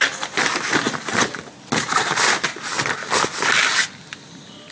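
Fabric boat cover rustling and crinkling as it is brushed and handled, in a run of irregular scrapes. The loudest comes near the end, and the rustling stops about four seconds in.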